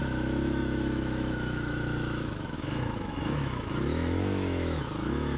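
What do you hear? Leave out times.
Motorcycle engine running under way, its pitch rising and falling repeatedly as it is revved and eased off.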